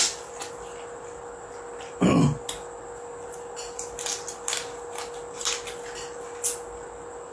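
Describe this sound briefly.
Close-up mouth sounds of a man eating with his fingers: wet lip smacks and sucking clicks at irregular intervals.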